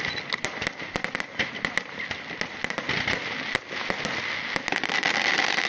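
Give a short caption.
Aerial fireworks going off.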